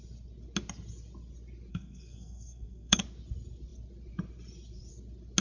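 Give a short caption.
Greaves near-wedge straight razor being honed on a wet Shapton Pro waterstone while setting the bevel.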